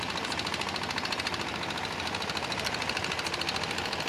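A boat engine running steadily with a rapid, even knocking beat.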